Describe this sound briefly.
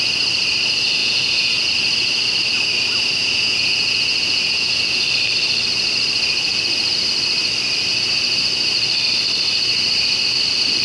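Night chorus of insects, crickets trilling steadily at two high pitches, with another high call that keeps switching on and off.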